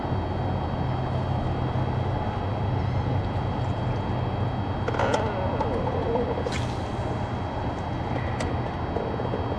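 Steady low hum and wind-like noise on a small fishing boat on open water, with a few sharp clicks and knocks in the second half.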